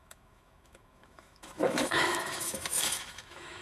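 Metal clattering and clinking for about two seconds from about one and a half seconds in, as a steel ruler is picked up and handled against twisted craft wire, after a single light click just after the start.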